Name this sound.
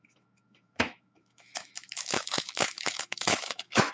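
card pack wrapper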